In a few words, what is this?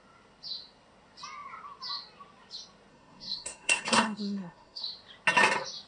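bird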